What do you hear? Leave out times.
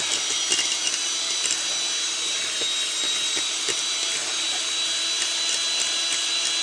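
Electric hand mixer running with a steady motor whine, its beaters working a thick cream cheese and mango batter in a glass bowl, with scattered light clicks.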